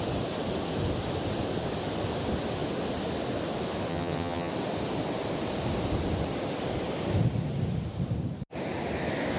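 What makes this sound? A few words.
river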